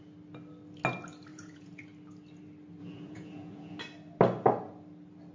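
Water dripping into a glass mixing bowl, with sharp ringing knocks of something against the glass: one about a second in and two louder ones together about four and a half seconds in. A faint steady hum lies underneath.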